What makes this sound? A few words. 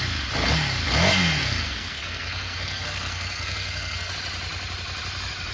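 motorcycle engine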